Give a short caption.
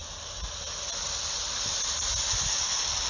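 Hornby clockwork tinplate train running on the track: the wound-up motor whirring and the wheels rattling, with a few sharp clicks. Gusts of wind rumble on the microphone.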